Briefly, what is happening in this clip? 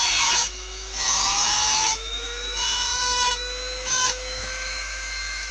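A small high-speed rotary power tool whining steadily while its bit grinds into the workpiece in about eight short bursts. Its pitch rises as it runs free.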